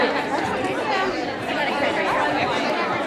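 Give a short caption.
Crowd chatter in a large room: many people talking at once, with no single voice standing out.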